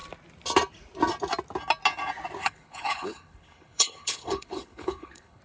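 Cast-iron camp oven and its wire lid lifter clinking and clanking as they are handled, a quick irregular run of metallic knocks, some with a short ring.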